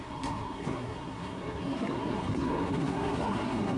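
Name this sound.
train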